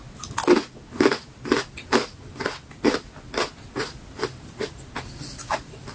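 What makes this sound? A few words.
chewing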